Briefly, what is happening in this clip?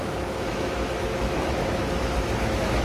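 Kubota B6001 mini tractor's small diesel engine running steadily.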